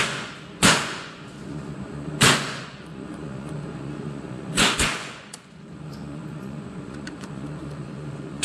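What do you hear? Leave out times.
Semi-automatic AR-style rifle fired shot by shot in an indoor range: more than a dozen sharp cracks at irregular intervals, some in quick pairs, each with a short echo off the room. A steady hum runs underneath.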